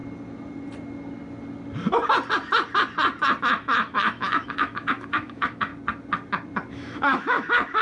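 A person laughing hard in quick, even pulses, starting about one and a half seconds in, breaking off briefly, then laughing again in a second run near the end.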